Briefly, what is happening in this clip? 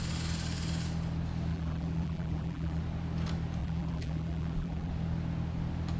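A steady low hum.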